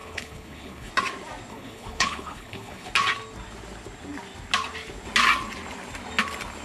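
A metal utensil clanking against a metal cooking pot about seven times at uneven intervals, each clank ringing briefly, as food is stirred and mixed.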